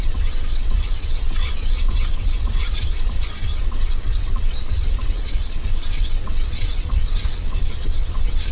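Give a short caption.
Chef's knife edge scraping back and forth over a wet whetstone in a steady run of light, smooth strokes, with a low steady hum underneath. This is the right side of the edge being ground to raise a micro burr.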